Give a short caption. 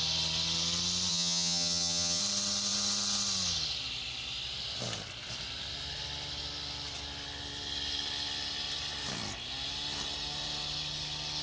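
A 2.2 kW brushless outrunner RC airplane motor (320Kv 5065, on a 6S LiPo) spins a grass trimmer's cutting head with a whine.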